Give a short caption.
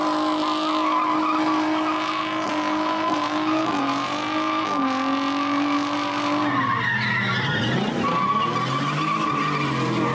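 Ford Mustang doing a burnout: the engine is held at high revs and the spinning rear tyres screech on the pavement.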